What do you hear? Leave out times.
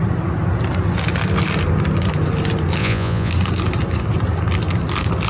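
A foil-laminated seasoning sachet crinkling and rustling as it is handled and squeezed empty by hand.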